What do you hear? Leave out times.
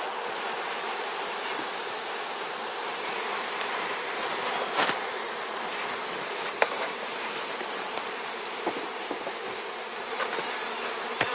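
Honey bees buzzing steadily around a hive newly stocked with a package colony, with a few light knocks as the wooden hive covers are set in place and handled.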